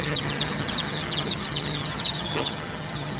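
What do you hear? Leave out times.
A crowd of young chicks peeping constantly, many short high downward-sliding cheeps in quick succession over a low traffic rumble.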